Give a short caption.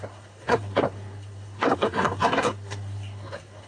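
Small screwdriver picking and scraping old sealant out of the grooves of an aluminium camshaft oil seal retainer, metal on metal in irregular sharp scratches and clicks. A steady low hum runs underneath.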